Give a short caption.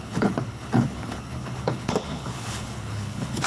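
Scattered clicks, taps and knocks of a plastic interior trim panel on a 2012 Dodge Journey being handled and pulled at around its clips, with the odd tool knock.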